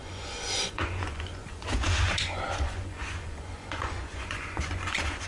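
A metal utensil clicking and scraping against a plastic takeout container as spicy buckwheat noodles (makguksu) are stirred and worked, with a handful of sharp clicks spaced a second or so apart over a faint rustle and a low steady hum.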